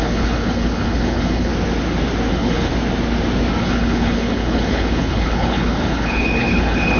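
MRT Line 3 train running, a loud steady rumble with a low hum from inside the carriage. A steady high tone comes in about six and a half seconds in and holds.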